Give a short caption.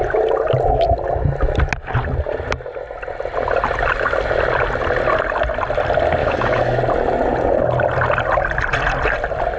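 Underwater water noise picked up by a submerged GoPro in its housing: a continuous muffled rushing and gurgling.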